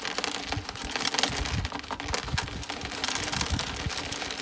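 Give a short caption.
Plastic bag crinkling as small gravel-like granules trickle and patter out of it into the retro-fit pond bottom drain's dome to fill it, with a steady, crackly rustle.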